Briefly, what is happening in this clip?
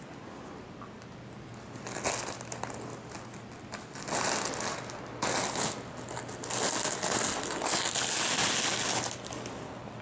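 Thin plastic bread bags crinkling in several bursts as a cat paws and noses at the wrapped bagel and buns.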